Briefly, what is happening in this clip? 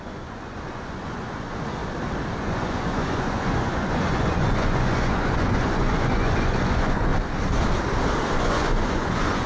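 Air rushing over a model aircraft's onboard microphone, growing steadily louder.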